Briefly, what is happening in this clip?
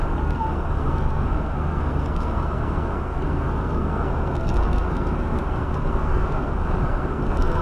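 Car cabin noise at about 70 km/h: a steady engine hum under tyre and road noise.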